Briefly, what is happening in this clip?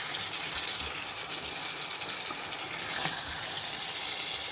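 Boal fish pieces and flat beans sizzling in hot spiced masala in a metal pot, stirred with a wooden spoon that knocks against the pot now and then.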